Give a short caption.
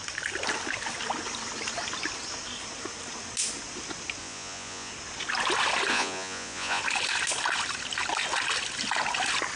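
Water splashing and dripping in irregular bursts, as from hands scooping and washing in a shallow stream, over a steady hiss.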